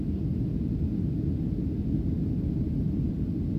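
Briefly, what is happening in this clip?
Steady low rumble of jet engine and air noise heard from inside the cabin of a Boeing 737 airliner in flight.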